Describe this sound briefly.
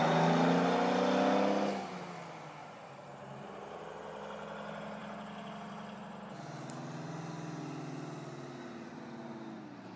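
Diesel engine of a cabover semi-truck accelerating and driving past, its pitch rising and dropping several times.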